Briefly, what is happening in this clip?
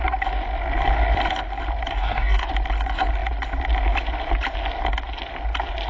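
Kona Coiler mountain bike riding fast down a gravel trail, heard through a handlebar-mounted GoPro in its housing: a steady low rumble under constant rattling and clatter as the tyres and bike take the rough surface.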